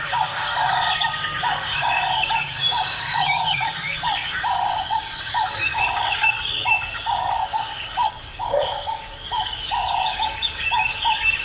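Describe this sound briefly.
Many small birds chirping and singing together.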